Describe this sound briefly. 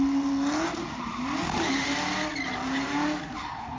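A car doing donuts: the engine revs up and down again and again.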